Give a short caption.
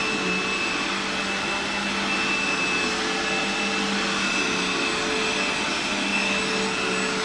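Upright vacuum cleaner running steadily as it is pushed over carpet: a constant motor drone with a high whine held on one pitch.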